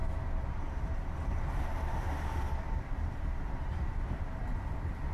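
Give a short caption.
Class 43 HST power car with its VP185 diesel engine running at line speed, with steady rumble, rail noise and wind rush.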